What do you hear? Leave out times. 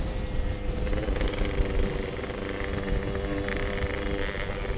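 Yamaha RX-King two-stroke single-cylinder motorcycle engine under way, its carburettor not yet re-tuned.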